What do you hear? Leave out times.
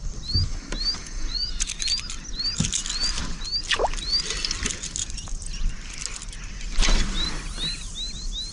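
Rebel Pop-R popper being cast and worked across the water surface from a fishing kayak: scattered short pops and clicks.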